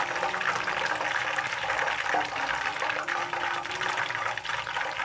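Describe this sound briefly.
Hot oil in a deep-frying wok sizzling with a dense, steady crackle as battered chicken pieces fry.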